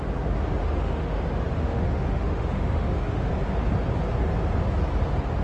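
Steady low rumble with a hiss over it from a cargo ship under way in the canal, its engine drone carrying across the water.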